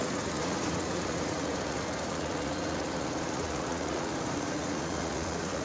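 Susmatex crochet knitting machine running at speed while knitting elastic tape: a steady, rapid mechanical clatter with a constant hum underneath.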